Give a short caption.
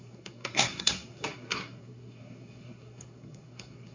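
Clear-glue slime packed with slushy beads being squeezed and poked by hand, giving short crunchy, crackling bursts.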